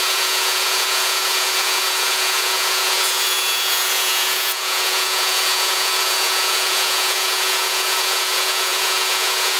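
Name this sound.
table saw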